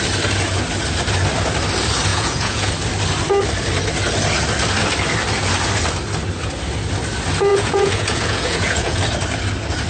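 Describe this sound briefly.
HO-scale slot cars running on a multi-lane track, a steady whir of their small motors.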